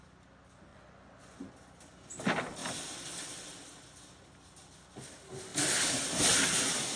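Steel cattle panels clanging and rattling as they are shoved off the back of a pickup bed: one sharp clang about two and a half seconds in, then a few knocks and a long loud scraping rattle from about six seconds that slowly dies away.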